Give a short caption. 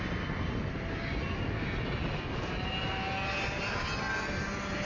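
Several 125cc six-speed racing kart engines, two-stroke shifter engines, running hard at once as the karts lap the track. Their notes climb, drop and climb again as the karts accelerate, shift and slow for the corners.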